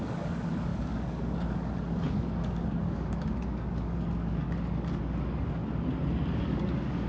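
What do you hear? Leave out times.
NJ Transit double-decker passenger train moving along the platform: a steady rumble of wheels on rail with a low hum.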